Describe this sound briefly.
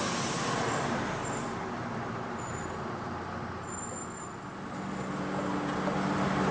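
2002 MAN 12.223 city bus driving, heard from the driver's seat: steady diesel engine and road noise.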